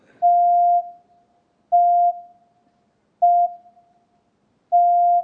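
Series of pure-tone test beeps of a beep-duration reproduction task played over a hall's sound system: four steady beeps at the same pitch, about one and a half seconds apart, of slightly differing lengths of roughly half a second, each trailing off in a short echo. They are context beeps, not all exactly the same, leading up to the final tone whose duration a participant would be asked to reproduce.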